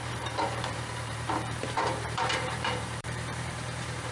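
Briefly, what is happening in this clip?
Metal clanks and clicks as the blade-wheel covers of a Wood-Mizer LT15 band sawmill are opened and the band blade is handled during a blade change, scattered knocks over a steady low hum.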